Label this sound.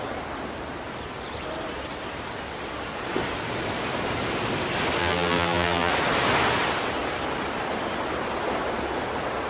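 water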